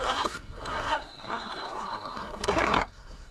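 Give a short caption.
Radio-controlled rock crawler climbing concrete rubble: its electric motor and gears whine, rising and falling with the throttle, while the tyres scrape and knock on the rock.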